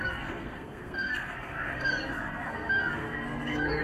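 Gulls calling: a faint string of short, downward-slurred cries, about one every half second.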